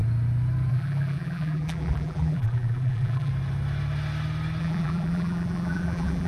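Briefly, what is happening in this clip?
Twin-turbocharged V8 of a Callaway Corvette accelerating, heard from inside the cabin.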